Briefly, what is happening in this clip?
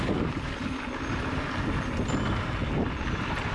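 Wind buffeting the camera microphone and tyres rumbling over a dirt singletrack as an electric mountain bike rides fast. The noise is steady and loud.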